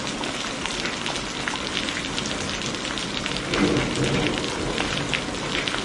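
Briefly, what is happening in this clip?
Steady heavy rain hissing and pattering.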